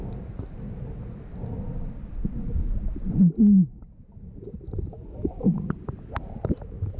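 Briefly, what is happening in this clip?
Underwater sound picked up by an action camera in its housing: a muffled low rumbling of moving water with gurgles and small clicks.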